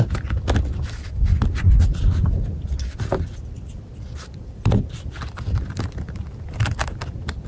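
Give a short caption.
Plastic pieces of a GAN 356 XS magnetic speedcube being fitted together by hand: irregular light clicks and taps as edges and corners snap into place, with soft handling rubs and a few sharper clicks.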